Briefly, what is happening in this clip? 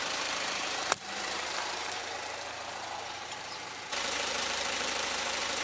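Car tyre rolling over small objects and crushing them: several bursts of sharp cracking and snapping over the steady sound of the car's idling engine. The background changes abruptly between cut clips.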